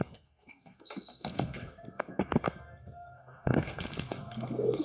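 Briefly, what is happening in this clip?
Many domestic high-flyer pigeons cooing in a loft.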